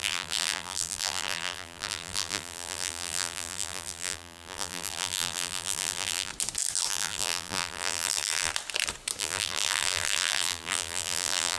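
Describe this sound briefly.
Clear plastic wrapping crinkling and crackling in quick, irregular bursts as hands handle it and peel it off a new notebook.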